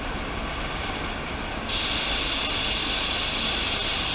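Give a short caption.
ANI R160 HVLP gravity-feed spray gun with a 1.2 mm tip spraying.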